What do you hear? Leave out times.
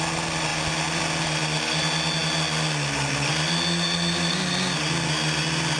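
Quadcopter motors and propellers buzzing steadily, heard from the camera on the craft itself.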